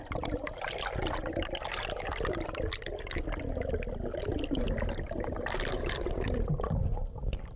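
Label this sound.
water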